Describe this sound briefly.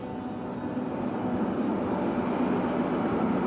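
Oslo SL79 articulated electric tram running past close by on its rails.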